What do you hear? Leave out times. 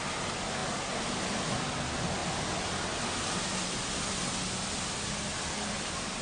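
Steady, loud rush of water pouring and spraying from the fountains and jets of a children's water-park splash area.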